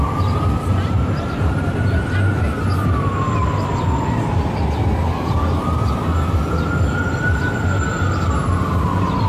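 Emergency vehicle siren wailing, its pitch rising and falling slowly, about one full cycle every five seconds, over a steady low rumble.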